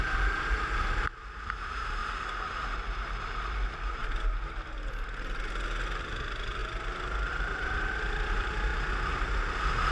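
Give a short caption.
Hire go-kart engine heard from onboard at full racing pace, its pitch climbing as the kart accelerates and dropping off when the driver lifts for corners, several times over, under a heavy low rumble.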